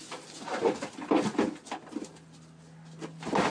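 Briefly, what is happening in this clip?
Livestock feeding at a plastic tub of dry bread: an irregular series of sharp knocks and crunches as hooves strike the tub and dry food is bitten and shifted.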